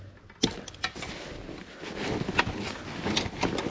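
Gear being packed into a tank bag/rucksack: rustling with a run of sharp clicks and knocks, busier in the second half.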